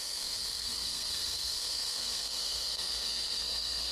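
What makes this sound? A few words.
breathing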